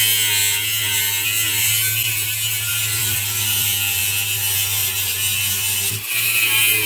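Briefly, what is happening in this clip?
Angle grinder with a thin cutoff disc cutting through high-carbon steel plate: a steady motor whine under a harsh grinding hiss.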